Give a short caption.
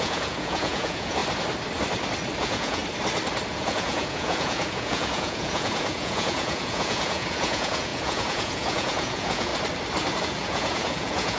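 BTPN cylindrical fuel tank wagons of a freight train running past, their wheels giving a steady, rapid clickety-clack over the rail joints, with the rumble and rattle of the wagons going by.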